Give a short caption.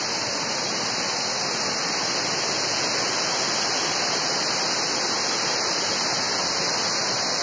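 Shaki waterfall, a wide cascade pouring over a rock face: a steady rush of falling water.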